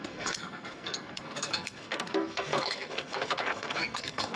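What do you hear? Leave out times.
Metal zipline safety gear clinking and scraping: a continuous-belay carabiner and trolley being handled and slid on steel cable, with many irregular clicks and knocks.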